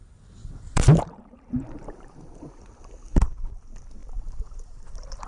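A jumper plunges into the sea with a loud splash about half a second in, and the sound goes underwater: muffled bubbling and churning water around the microphone. A sharp knock about three seconds in.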